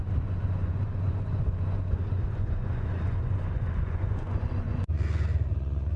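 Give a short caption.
Honda VFR1200X's V4 engine running as the motorcycle rides through traffic.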